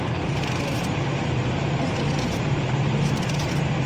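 A steady low hum with an even rushing noise, and a few faint scrapes of a knife peeling the skin off raw green mangoes.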